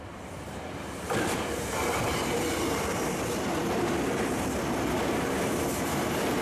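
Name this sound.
train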